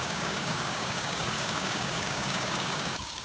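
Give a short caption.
Running water trickling through forest ambience.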